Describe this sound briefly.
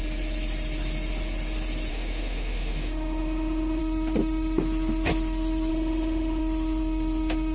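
A fishing boat's machinery runs with a steady drone.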